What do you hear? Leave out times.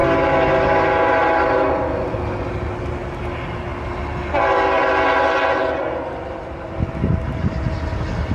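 Locomotive horn of a CSX ET44AH sounding three blasts, the first two long and the third shorter: the opening of the long-long-short-long grade-crossing signal. A steady low rumble runs underneath.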